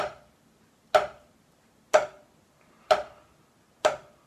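Five sharp, evenly spaced ticks, about one a second, keeping a slow steady beat.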